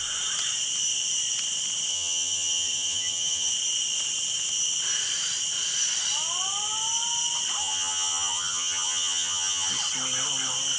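Steady, shrill chorus of insects in tropical forest, holding high ringing tones throughout. About six seconds in, two short rising whistled notes sound over it.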